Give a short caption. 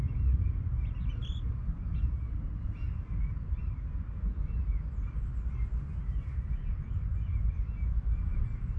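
Birds chirping in many short, repeated calls over a steady low rumble.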